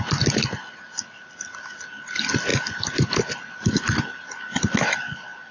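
Typing on a computer keyboard in two runs of keystrokes: a short run at the start, then a longer one from about two to five seconds in.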